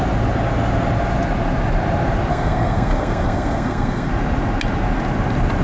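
Car driving at low speed, heard from inside the cabin: a steady road and engine rumble with a faint wavering hum over it. A single short tick about five seconds in.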